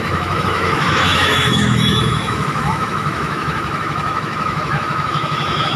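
Street ambience with a motor vehicle passing by about a second in, its noise swelling and fading, over a steady high-pitched whine.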